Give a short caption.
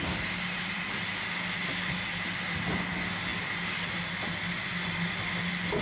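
Automatic liquid filling and capping line running: a steady mechanical hum and hiss with a constant high whine, and occasional short clicks.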